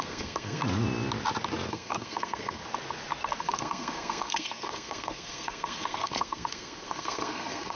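White rhinoceros grazing close by: quick irregular runs of crisp tearing and crunching as it crops dry grass, several a second.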